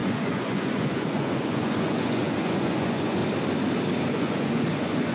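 Steady outdoor city background noise: an even hiss with no distinct events.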